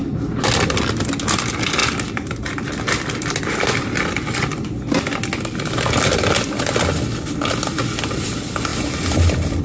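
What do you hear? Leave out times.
Clicks, knocks and crinkling of kitchen handling: a plastic bag of muffin mix rustled and cut open with scissors.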